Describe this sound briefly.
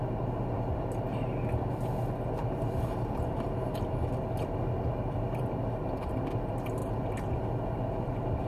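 Chewing, with scattered small clicks and scrapes of handling food, over the steady hum of a parked car running.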